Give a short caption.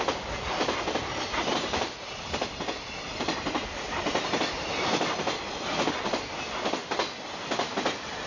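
Long freight train passing at speed over jointed rail.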